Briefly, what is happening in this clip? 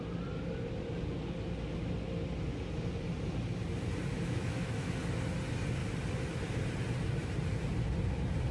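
Steady low rumble of the touchless car wash's machinery and the car, heard from inside the cabin, growing steadily louder as the car moves through the wash's last stage and out.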